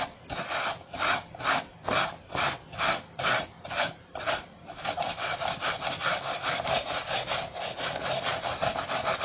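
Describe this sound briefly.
Apple pieces being ground in a hand-twisted grater lid on a glass bowl, a rasping scrape.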